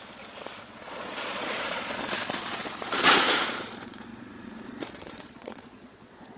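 Rustling and crackling as a pepper plant is pulled up by hand out of the soil and its plastic mulch, loudest about three seconds in, followed by a few sharp clicks.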